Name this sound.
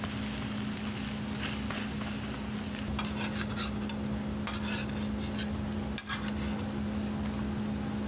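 griddle spatula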